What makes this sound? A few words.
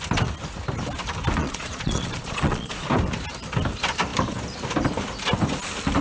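footsteps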